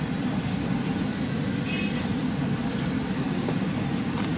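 Steady low rumble of background noise, with a few faint crackles from a plastic bag and fries being handled.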